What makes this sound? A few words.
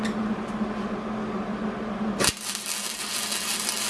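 MIG welder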